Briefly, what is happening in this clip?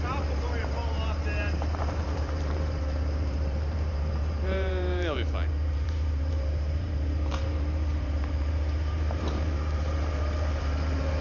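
John Deere 326D skid steer's diesel engine running steadily.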